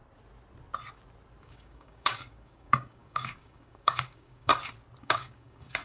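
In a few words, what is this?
spoons and bowl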